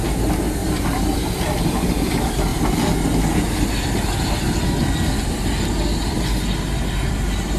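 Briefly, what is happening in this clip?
Rebuilt Merchant Navy class steam locomotive 35018 rolling slowly past.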